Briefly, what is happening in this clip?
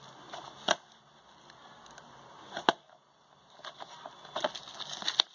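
Thin plastic shrink-wrap crinkling and crackling in irregular clusters as it is torn and peeled off a Blu-ray case, with light clicks of the plastic case being handled on a wooden table.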